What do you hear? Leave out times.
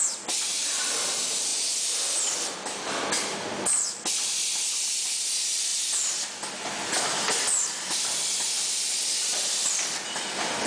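Automatic cup filling and sealing machine running.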